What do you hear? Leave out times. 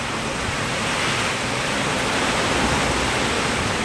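Sustained storm-force wind of a tropical storm, around 80 km/h, rushing steadily with heavy rain.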